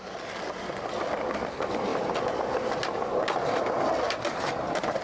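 Skateboard wheels rolling over rough pavement, fading in at the start, with scattered sharp clicks that come more often in the second half.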